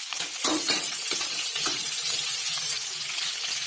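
Freshly added shredded cabbage and carrot sizzling in hot oil in a steel kadai, a steady hiss broken by frequent clicks and scrapes as they are stirred against the pan. The sizzle breaks off abruptly just before the end.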